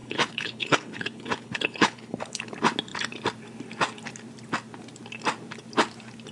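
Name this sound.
chewing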